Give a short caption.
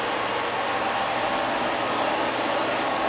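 LL-306 (X500) robot vacuum cleaner running as it moves about, a steady whir of its suction motor with a faint whine.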